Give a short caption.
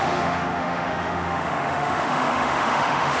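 Steady road noise of a car on a freeway: engine hum under constant tyre and wind noise.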